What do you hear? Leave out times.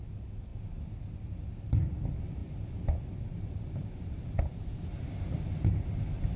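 Aerial fireworks shells bursting: sharp booms at irregular intervals, about eight or nine of them.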